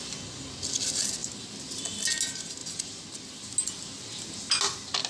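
Dry whole spices rustling and clinking against a steel mixer-grinder jar as a hand moves them about, with a few sharper clicks near the end.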